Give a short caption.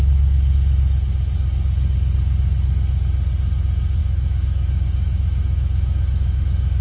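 Nissan Y62 Patrol's 5.6-litre petrol V8 running through a Redback Extreme Duty 3-inch stainless cat-back exhaust with the oval muffler, the quietest of the range's three muffler options, which gives a subtle V8 note at the tailpipe.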